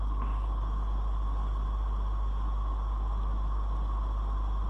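Steady low electrical hum with hiss and a faint steady whine: the recording's background noise.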